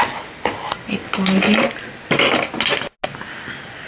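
A spatula knocking and scraping against a plastic blender jar while stirring thick soap paste thinned with water: a few sharp clicks and knocks, spread out and quiet.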